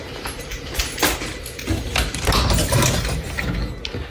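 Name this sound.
closet door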